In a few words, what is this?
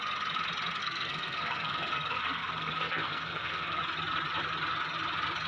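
machine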